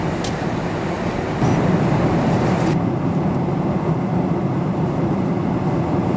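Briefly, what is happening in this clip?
Steady cabin noise of a Boeing 747-400 airliner at cruise altitude: a loud, even rush of engine and airflow noise, heavy in the low and middle range. Its tone changes abruptly a few times.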